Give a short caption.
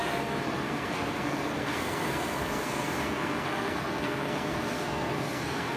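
Woodmaster 2.5D CNC wood router machining a wooden table-top panel: a steady machine hum with a high, steady spindle whine.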